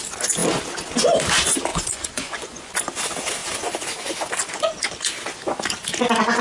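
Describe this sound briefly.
Close-miked eating sounds: wet lip smacks and chewing clicks.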